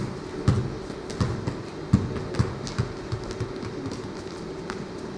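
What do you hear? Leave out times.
A football being juggled and bounced off a boy's feet and the hard studio floor: irregular dull thuds.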